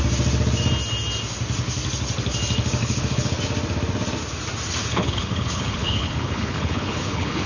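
Pressure washer running steadily with a fast low pulsing beat, under the hiss of the high-pressure water jet spraying the tractor's underside. The low pulsing eases slightly about a second in.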